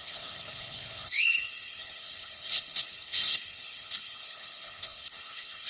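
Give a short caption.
Green magpie calling: about a dozen short, sharp rising whistles at irregular intervals, over a steady background hiss.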